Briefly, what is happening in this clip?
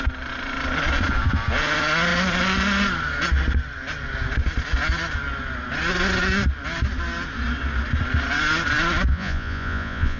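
Off-road motorcycle engine ridden hard, its revs climbing and dropping again and again through gear changes, with wind buffeting the microphone and knocks from the bumpy track.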